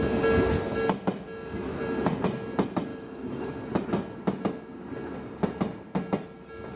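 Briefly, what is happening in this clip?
Japanese level-crossing alarm ringing in a steady, rapid repeating clang. An Odakyu electric train passes over the crossing.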